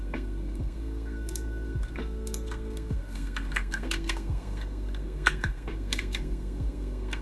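Computer keyboard typing: irregular, scattered keystrokes over a steady low hum.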